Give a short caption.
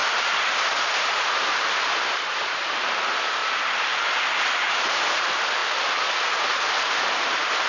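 Electric motor and propeller of a Bixler foam RC plane whining in flight, heard from its onboard camera, under heavy wind rush. The whine shifts up and down in pitch several times as the throttle changes.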